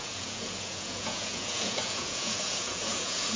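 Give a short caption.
Shredded cabbage, carrot and capsicum sizzling steadily in hot oil in a non-stick pan as they are stir-fried over high heat.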